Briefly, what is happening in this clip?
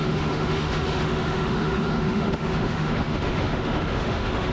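Single-cylinder 125cc motorcycle engine running at steady revs while riding, with heavy wind noise on the microphone.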